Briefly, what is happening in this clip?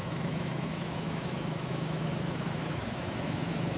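Steady outdoor background noise: a low rumble with a constant high-pitched hiss above it.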